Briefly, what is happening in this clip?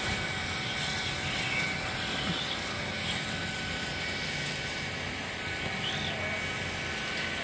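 Steady low outdoor rumble with a few faint, short chirping calls from a large flock of black birds.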